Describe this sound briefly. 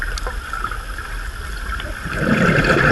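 Scuba diver breathing through a regulator underwater.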